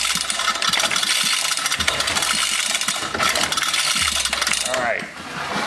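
Recoil starter rope pulled over and over on a Suffolk Super Colt small engine, the engine turning over with a fast clatter but not firing; the sticky, gummy crank is freeing up after a spray of WD-40.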